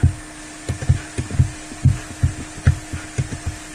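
Soft, dull low thumps, a few a second at uneven spacing, over a faint steady electrical hum.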